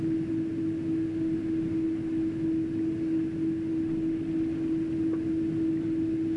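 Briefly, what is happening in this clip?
Cabin noise inside a Boeing 777-200ER taxiing: a steady drone of engines and cabin air with one strong constant hum over a low rumble.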